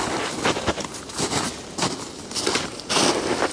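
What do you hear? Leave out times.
Felling wedges in the back cut of a hickory tree being pounded with an axe.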